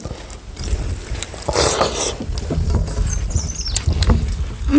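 Eating sounds: fingers mixing rice on steel plates, chewing, and light clinks of steel dishes, over a low rumble of wind on the microphone, with a short rushing noise about two seconds in.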